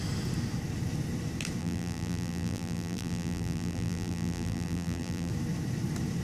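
Steady low background rumble, with one sharp click about one and a half seconds in.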